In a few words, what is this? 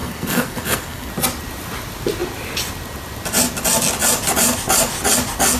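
pencil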